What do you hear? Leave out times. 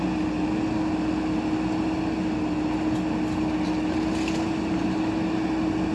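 JCB backhoe loader's diesel engine running at a steady, even drone while the backhoe arm digs into a soil pile.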